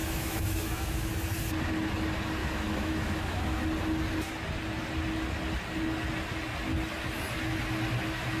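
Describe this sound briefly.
Steady machine hum with a hiss of spray in a car-wash bay.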